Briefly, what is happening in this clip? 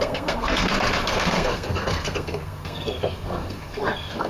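Several pigeons and doves cooing almost without a break, with a few short clatters of wing flaps.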